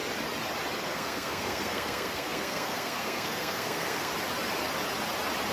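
Fast-flowing mountain river rushing over rocks: a steady, even hiss of white water.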